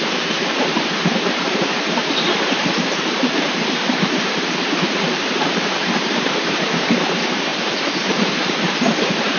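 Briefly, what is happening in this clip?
River water flowing in a steady, even rush, with a few faint, brief high-pitched sounds now and then.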